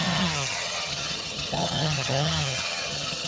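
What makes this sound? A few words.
chainsaw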